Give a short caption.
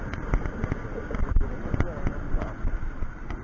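Single-cylinder 50 cc two-stroke engine of a 1992 Aprilia Classic 50 Custom moped revving up as the bike pulls away and accelerates, its pitch climbing, dropping back and climbing again with the gear changes.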